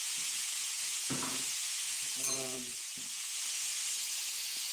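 Chicken, mushrooms and grated carrot frying in a hot pan, a steady sizzle, while a wooden spoon stirs the filling.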